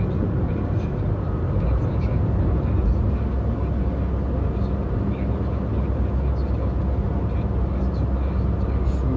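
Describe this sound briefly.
Steady road and engine rumble heard inside a moving car's cabin.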